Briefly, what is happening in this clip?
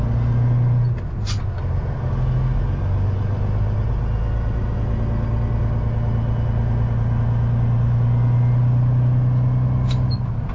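Semi truck's diesel engine running steadily.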